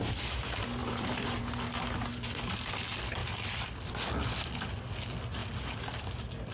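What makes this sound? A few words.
plastic wrapper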